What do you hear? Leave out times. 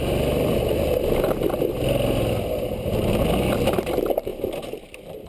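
Suzuki V-Strom 650's V-twin engine running under way on a dirt trail.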